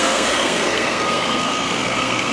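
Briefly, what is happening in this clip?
Refrigerant recovery machine running steadily as it pulls R22 out of an old air-conditioning system, its compressor and fan a constant noise with a faint steady hum on top.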